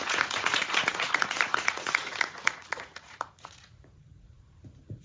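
Audience applause: many hands clapping, thinning and dying away about three seconds in.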